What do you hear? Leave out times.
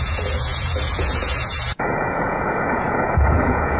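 Chopped onions frying in oil in a metal kadai: a steady sizzle as they are stirred with a spatula.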